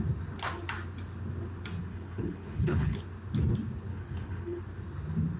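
Scattered sharp computer mouse clicks, with a few dull knocks, over a steady low hum.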